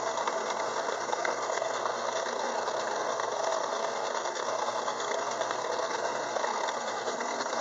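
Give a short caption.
Craftsman 6-inch metal lathe running steadily, driving a 24-pitch 14.5° gear cutter.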